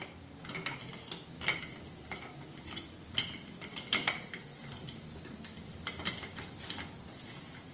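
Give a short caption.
Scattered light clicks and taps, at irregular intervals, of a stainless steel wire sink basket and its plastic clamp being handled and fitted around a faucet's neck.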